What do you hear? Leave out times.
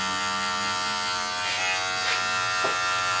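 Adjustable-blade electric hair clippers buzzing faintly and steadily as they cut and blend a skin fade.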